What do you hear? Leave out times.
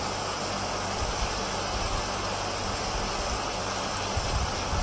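Steady background hiss.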